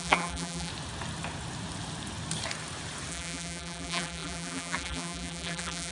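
Thin garlic slices deep-frying in hot oil, a steady bubbling sizzle. A few light clicks of a metal slotted skimmer stirring against the pan.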